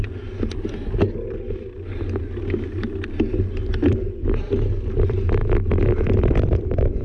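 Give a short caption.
Mountain bike riding fast down a dirt singletrack: steady tyre and wind rumble with frequent rattling clicks from the bike over bumps and roots.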